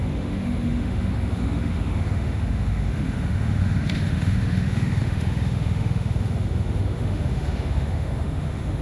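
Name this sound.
traffic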